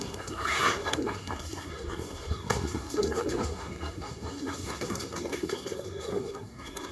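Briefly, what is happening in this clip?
Pigeons cooing, low and repeated.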